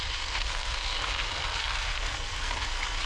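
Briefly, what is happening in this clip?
Bicycle tyres rolling steadily over a rough trail surface, a continuous crackle, with wind rumbling on the microphone.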